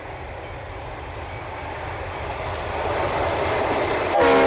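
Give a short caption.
Diesel-hauled container freight train passing close by.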